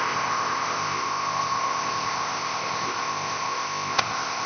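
Graziano SAG 20 lathe running with a steady mechanical hum and a constant whine, with one sharp click about four seconds in.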